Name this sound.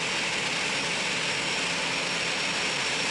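jet engine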